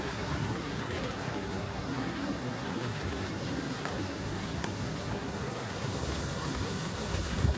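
Wind buffeting the microphone in a fluctuating low rumble, over the steady hiss of rain on a wet city street.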